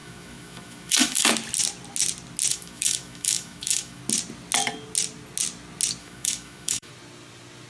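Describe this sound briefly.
Knocks and clatter of a homemade Rube Goldberg machine's small parts falling and hitting each other.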